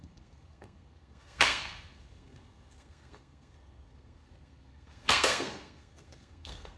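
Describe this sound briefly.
Baseball bat hitting front-tossed balls.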